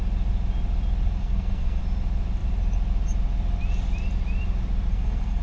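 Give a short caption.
2019 Chevy Colorado's engine idling steadily, heard from inside the cab as an even low rumble.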